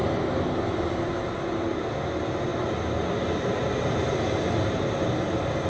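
Steady low rumbling noise with no distinct knocks or breaks.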